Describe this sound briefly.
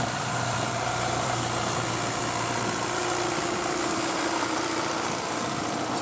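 Alan Keef 4wDH diesel-hydraulic narrow-gauge locomotive working a passenger train, its engine drone growing louder as the train approaches.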